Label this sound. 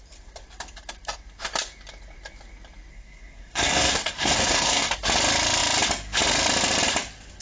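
airsoft gun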